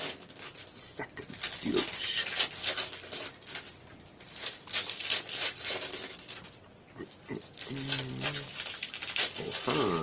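Foil trading-card pack wrappers crinkling and rustling as they are handled, a run of short, irregular crackles.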